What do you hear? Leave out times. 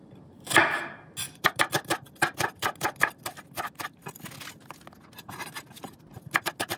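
Knife slicing a red onion on a wooden chopping board.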